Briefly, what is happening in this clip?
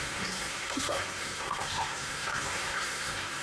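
Water running steadily with faint small splashes.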